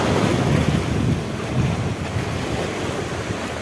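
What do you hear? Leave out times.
Wind buffeting the microphone in gusts over the wash of shallow sea water; no distinct splash stands out.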